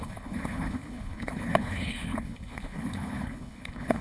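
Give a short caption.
Sea kayak paddle strokes.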